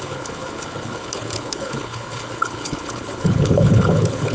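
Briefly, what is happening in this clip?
Scuba diver's exhaled breath bubbling out of the regulator underwater.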